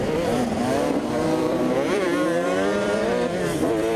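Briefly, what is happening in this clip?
Motocross bike engine heard from on board as it is ridden, revving up and falling back again and again as the rider works the throttle through the track's jumps and turns. It runs over a constant rushing noise.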